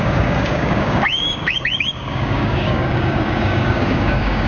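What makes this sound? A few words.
truck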